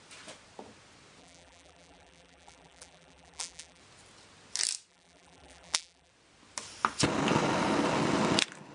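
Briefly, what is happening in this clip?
Short clicks and scrapes of a knife stripping plastic insulation off thick copper cable.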